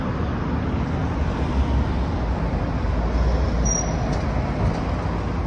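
Steady low rumble of street traffic noise.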